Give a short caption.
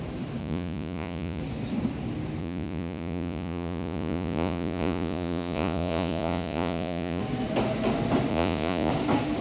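Kintetsu 5800 series electric train pulling out of the station.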